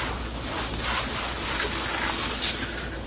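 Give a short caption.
Sponge wiping a glass-ceramic stovetop.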